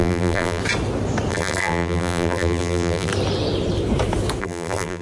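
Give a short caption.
A pigeon cooing low in the first moments, over faint outdoor background with scattered small clicks.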